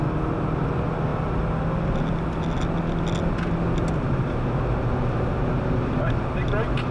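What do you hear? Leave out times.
Citroën DS3's 1.6-litre four-cylinder petrol engine heard from inside the cabin at track speed. The engine note drops in steps as the car slows for a corner.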